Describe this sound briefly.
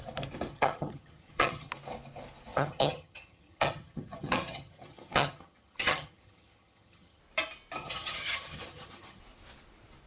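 Metal pizza cutter and spatula clicking, knocking and scraping against metal pizza pans as pizzas are cut and a slice is served onto a plate.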